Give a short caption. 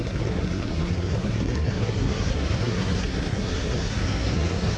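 Motorcycle engine running at speed while riding on a highway, with wind rushing past.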